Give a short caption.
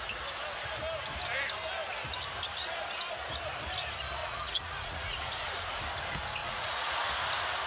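Arena crowd noise during live basketball play, with a basketball being dribbled and short high sneaker squeaks on the hardwood court.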